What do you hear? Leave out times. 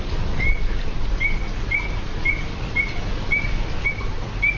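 Recorded call of an Illinois chorus frog.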